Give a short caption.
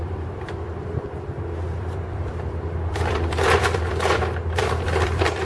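Steady low rumble of street traffic.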